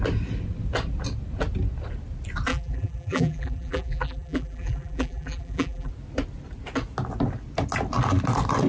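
Close-miked chewing of a mouthful of rice, with sparse, irregular wet mouth clicks and smacks. From about seven and a half seconds in come denser, louder clicks and crackles as the shell of a whole boiled lobster is gripped and pried apart.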